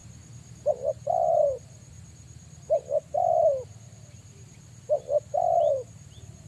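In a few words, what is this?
dove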